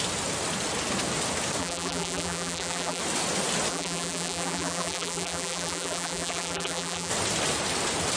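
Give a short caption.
Hot oil sizzling steadily as a South Indian tempering of mustard seeds, fennel seeds, dry red chillies and curry leaves fries in a stainless steel pan, with an occasional faint crackle.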